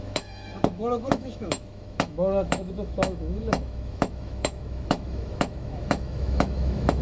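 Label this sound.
hammer on anvil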